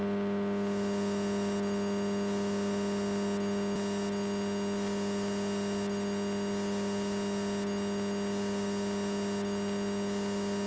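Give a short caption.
Steady electrical hum with a high whine over it on the aircraft's radio and intercom audio.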